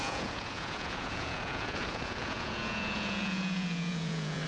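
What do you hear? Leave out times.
Yamaha racing motorcycle's inline-four engine heard onboard at speed, with wind rushing throughout.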